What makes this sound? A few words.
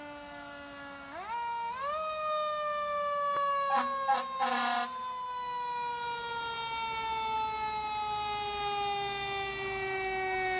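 fire truck siren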